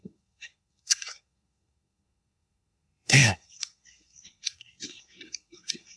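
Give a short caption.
Footsteps on a forest trail: scattered short, sharp clicks and ticks of leaf litter and twigs underfoot.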